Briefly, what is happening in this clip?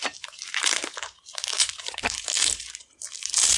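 Velcro hook pieces being ripped off a roller covered in Velcro loop fabric, one after another at different speeds: about a dozen rips with pauses between, some short and sharp, some longer and more ragged.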